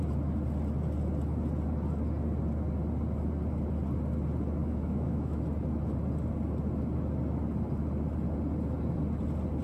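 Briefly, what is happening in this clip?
Steady cabin noise of a Boeing 737-700 in cruise: a constant low roar of airflow and its CFM56-7B engines, unchanging throughout.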